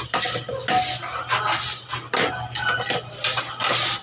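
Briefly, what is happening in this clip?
Light metal clicks and knocks of small steel parts as the starter idle gears and bendix are fitted by hand into a Kawasaki Fury 125 engine's crankcase.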